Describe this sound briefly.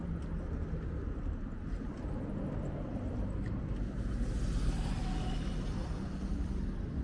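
Road traffic on a city street: cars passing over a steady low rumble of wind on the microphone from cycling.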